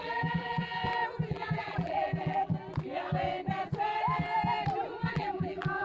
The Women form Mweezya and Mweka Women’s Clubs are coming like in a procession, dancing and singing, carrying their goods and produce in baskets and boxes on their heads…. they put Chitenges on the ground and create a display for us… then the presentations of their projects begin...
23 August 2016, ~11:00